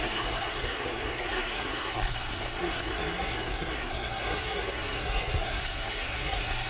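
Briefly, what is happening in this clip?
Airbus A330-300 airliner's Rolls-Royce Trent 700 jet engines running at low taxi power as it rolls past, a steady whine over a rumble.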